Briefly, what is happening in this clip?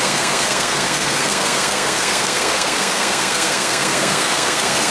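Heavy rain falling steadily.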